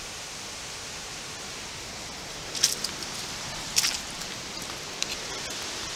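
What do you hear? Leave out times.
Steady rushing of a storm wind through the trees.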